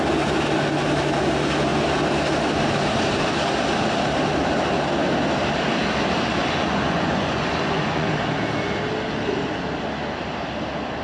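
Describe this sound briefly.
A train running through the station.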